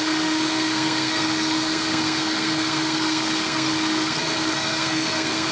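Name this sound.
blender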